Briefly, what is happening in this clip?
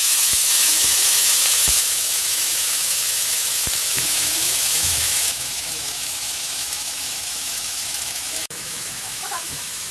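Chunks of raw pork sizzling in a hot grill pan as they are laid in and turned with metal tongs, with scattered clicks of the tongs against the pan.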